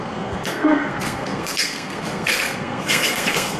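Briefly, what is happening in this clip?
Thin plastic backlight sheets from an iPhone 6 LCD crinkling and rustling as gloved hands peel and fan them apart, in a string of short, irregular crackles.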